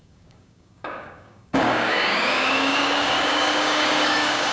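Benchtop table saw switched on a little under two seconds in: the motor comes up to speed with a rising whine, then runs steadily at full speed.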